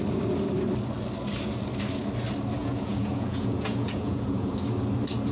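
Hotteok frying in shallow oil on a flat griddle, a steady sizzle that drops away about half a second in. A quieter steady background follows, with a few scattered light clicks and clinks.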